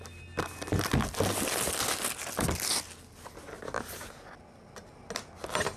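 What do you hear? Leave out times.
Cellophane shrink wrap being torn and pulled off a sealed 2011 Topps Marquee baseball card box.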